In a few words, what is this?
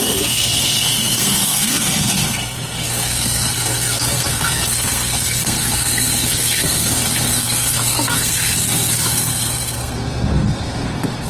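pouring liquid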